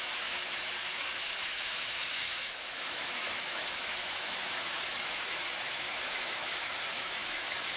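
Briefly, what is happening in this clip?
Steady rushing hiss of air driving a home-built Lego vacuum piston engine.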